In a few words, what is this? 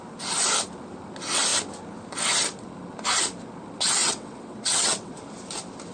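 knife cutting paper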